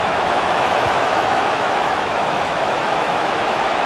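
Steady stadium background noise under a football broadcast: an even, unbroken hum with no distinct events.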